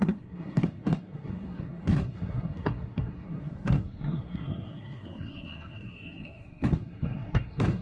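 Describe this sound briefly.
Aerial fireworks bursting in quick succession, dozens of sharp bangs through the whole stretch.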